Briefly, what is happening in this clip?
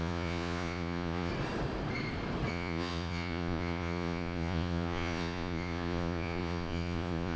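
A train running past on station tracks, its wheels clacking over rail joints and points, with repeated high-pitched wheel squeal.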